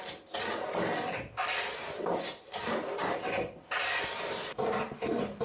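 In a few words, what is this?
hand plane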